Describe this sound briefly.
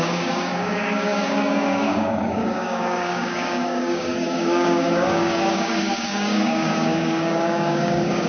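Several race cars' engines running hard around a circuit, overlapping, their pitch rising and falling as they accelerate and shift.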